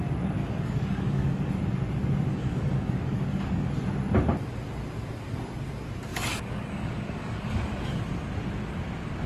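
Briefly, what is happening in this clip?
Inside an R142 subway car riding the elevated line: a steady low rumble of the train's wheels and motors.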